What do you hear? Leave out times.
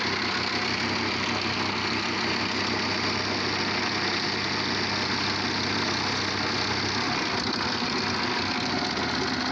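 Concrete-making machinery, a concrete mixer and a motor-driven vibrating table under a filled tile mould, running with a steady engine-like drone.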